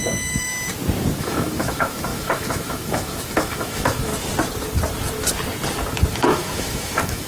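Irregular small metallic clicks and taps as a hand works the mill's drill chuck and takes out the drill bit, with one sharper click near the end.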